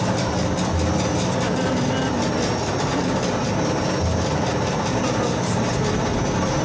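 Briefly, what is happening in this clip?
Tahini mill machinery running: a steady, dense rattling clatter over a low hum.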